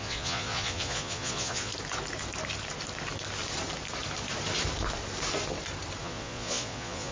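Pekingese puppy lapping Churu paste treat from a squeeze tube: quick, irregular wet licking and smacking clicks, several a second, that stop shortly before the end.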